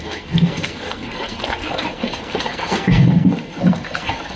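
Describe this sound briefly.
Several dogs play-wrestling on a tiled floor: dog vocal sounds and scuffling throughout.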